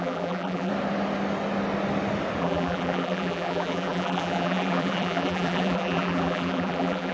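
Ultra-large container ship passing close at harbour speed: a steady low hum from its machinery over a constant rushing wash.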